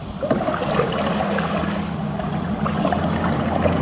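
Water splashing and trickling as a wooden paddle dips and pulls through calm river water beside a homemade PVC-pontoon kayak.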